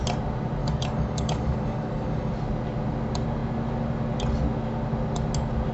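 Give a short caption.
Computer mouse clicking: about ten separate sharp clicks, some in quick pairs, spread irregularly, over a steady low electrical hum.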